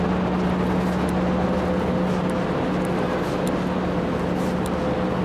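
Steady city street noise: a constant traffic hum with a steady low drone running under it.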